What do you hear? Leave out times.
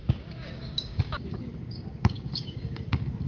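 A basketball thudding on a hard court and against the hoop during play: about six sharp thuds at irregular intervals, with players' voices in the background.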